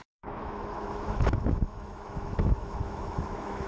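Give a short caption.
Electric bike being ridden: wind rush and tyre noise on the head-mounted microphone, with a faint steady whine from the bike's electric motor.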